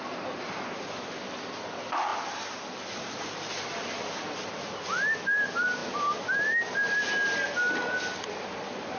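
A person whistling a short tune of about eight slurred and held notes, starting about halfway through, over steady background noise. A single sharp knock comes a little over one and a half seconds in.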